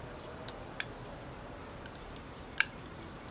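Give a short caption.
Metal bar spoon scraping condensed milk out of a small shot cup, giving a few light, sharp clicks.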